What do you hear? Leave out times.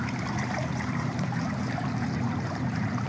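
Swimming pool water trickling steadily, with a few faint clicks scattered through.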